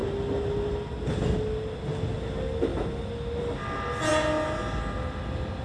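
Keikyu N1000 train with a Siemens GTO 'Doremifa' inverter: the traction motors whine with a slowly rising pitch as the train picks up speed, and the wheels knock over rail joints and points. A short horn-like tone sounds about four seconds in.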